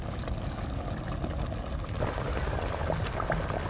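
Pangas fish curry in raw-tomato gravy bubbling in a large wok over a wood-fired clay stove: a soft, even sizzle with scattered small pops, a little louder after about two seconds.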